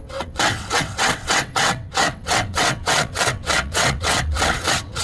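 Cordless impact driver hammering at the small hex screw that holds a front brake disc to the hub, a steady rasping rattle of about five blows a second as it works to loosen the screw.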